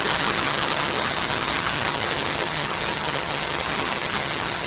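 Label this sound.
stream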